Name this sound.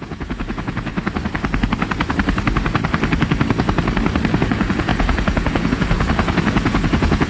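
machine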